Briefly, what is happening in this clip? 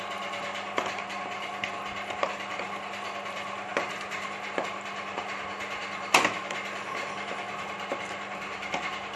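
Masala sauce and water boiling in a wok, a steady bubbling hiss over a faint hum, with scattered sharp clicks and taps.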